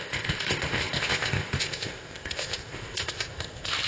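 Airsoft guns firing: a rapid, irregular run of sharp cracks, several a second, with a short hiss about four seconds in.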